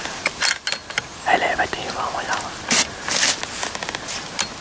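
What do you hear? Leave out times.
Hushed human whispering, broken by several sharp clicks.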